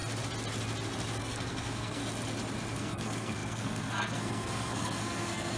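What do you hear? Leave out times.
Steady running of a tractor engine and a Claas combine harvester working alongside, heard from inside the tractor cab while the combine unloads grain into the trailer.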